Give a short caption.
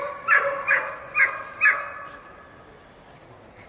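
A dog whining and yipping with high-pitched calls, in two runs of rapid calls.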